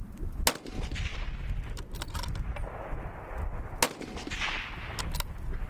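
Two rifle shots from a Lithgow LA105 bolt-action rifle, about three and a half seconds apart, each with a sharp crack and a tail that dies away over about a second. A few lighter clicks come between them.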